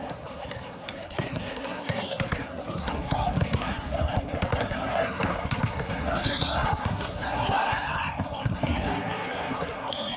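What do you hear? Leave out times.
Volleyball impacts: a series of sharp slaps and bounces of the ball.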